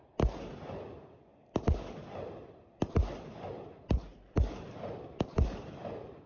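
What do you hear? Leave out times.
Outlaw Pyro 'Sir Vegas' 500-gram, 30-shot firework cake firing its shots one after another.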